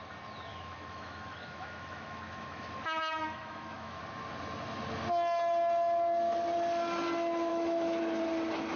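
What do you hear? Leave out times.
Passenger train horn giving a short blast.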